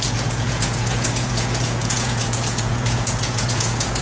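Light rain pattering in the background: a soft, irregular crackle of drops, over a steady low hum.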